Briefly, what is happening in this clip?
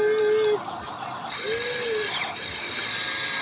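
Electric motors and gearboxes of a toy RC excavator whining as it works its boom and bucket and swings its cab. About five short whines, some steady and some rising and falling in pitch, over a raspy mechanical noise.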